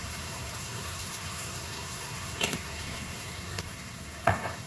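Chopped onion, tomato and spices sizzling gently in butter and oil in a wok, a steady frying hiss. Two short clicks come from the glass spice jar being handled, the second one louder, near the end.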